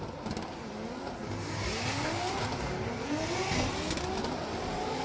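Drift cars' engines, a 2JZ straight-six in a Nissan S14 and a 5-litre V8 in a Ford Mustang, revving hard and repeatedly, their pitch sweeping up again and again, over a steady hiss of tyre noise.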